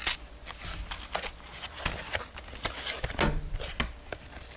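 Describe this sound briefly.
Cardboard packaging tearing and crinkling as a plastic folding rule is worked out of it, with scattered sharp clicks and short scrapes.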